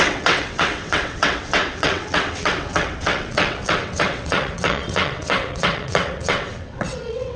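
Chef's knife slicing a white radish into rounds on a plastic cutting board: a steady run of sharp chops, about three a second, that stops near the end.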